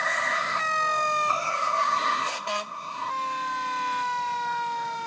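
Fire truck siren sounding one loud, steady tone that slowly falls in pitch after a sharp rise. There is a short burst of noise about halfway through.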